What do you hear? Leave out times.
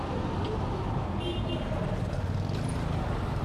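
Street traffic noise, with vehicles running by and faint voices in the background.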